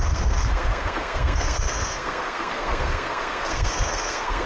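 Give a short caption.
Mountain stream flowing steadily, with low gusty rumbles on the microphone.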